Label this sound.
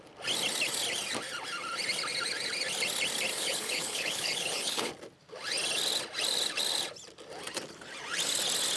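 RC car motor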